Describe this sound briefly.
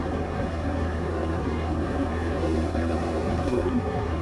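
Bobcat E55 mini excavator's diesel engine running steadily, with a steady higher whine over the low hum, as the hydraulics slowly curl the arm and the attached brush cutter through their range to check the hose runs.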